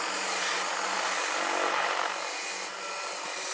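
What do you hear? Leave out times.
Vario SA-341/342 Gazelle electric scale model helicopter in flight.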